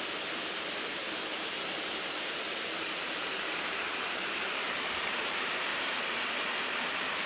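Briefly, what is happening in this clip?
Loud, heavy rain pouring steadily, an even, unbroken wash of drops.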